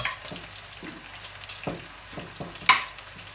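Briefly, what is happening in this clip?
Beef pieces sizzling as they sear in hot oil in a frying pan, being laid in one by one to brown.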